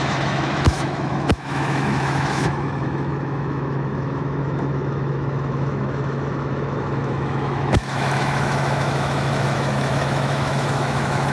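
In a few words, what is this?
truck engine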